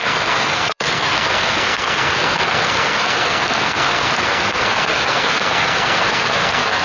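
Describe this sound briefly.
Steady patter and hiss of falling water, like rain, with a few sharp clicks and two brief dropouts.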